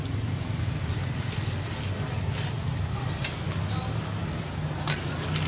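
A steady low rumble, with a few sharp clicks and scrapes scattered through as spicy salad is tossed by a gloved hand in a stainless steel bowl.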